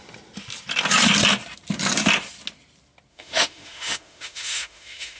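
Rustling and scraping of gloved hands sifting through debris on a concrete shop floor: two loud bursts about a second and a half and two seconds in, then a few short, faint clicks and rustles.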